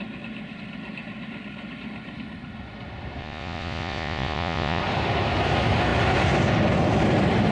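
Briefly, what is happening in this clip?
Caterpillar crawler bulldozer's diesel engine running steadily at a distance, a constant low hum with a light diesel clatter.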